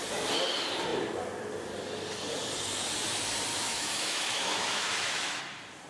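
Pinchbeck beam pumping engine running: a steady, loud clatter of machinery with a hiss. It drops away sharply about five and a half seconds in.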